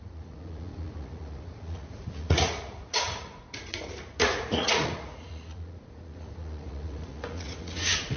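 Drywall taping knife scraping joint compound, about six short scraping strokes, several in quick pairs, over a steady low hum.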